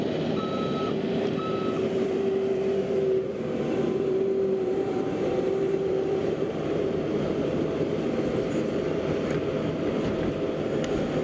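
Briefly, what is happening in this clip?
Skid-steer loader engine running hard.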